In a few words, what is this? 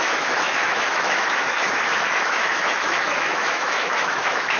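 applause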